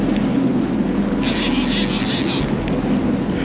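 Outboard motor of a small aluminium boat running under way, with water rushing along the hull, as the boat chases a hooked marlin. A higher hiss rises about one and a half seconds in and lasts about a second.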